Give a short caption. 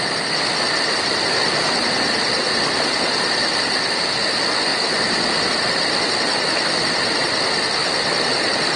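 Steady chorus of trilling insects, a shrill unbroken drone with a rapid fine pulse and no breaks.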